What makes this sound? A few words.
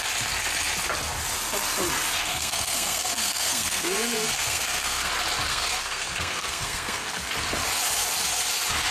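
sizzling pot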